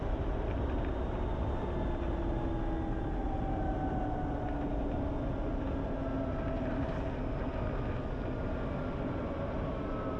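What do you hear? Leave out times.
Heavy wind noise on the microphone of a Ryvid Anthem electric motorcycle on the move.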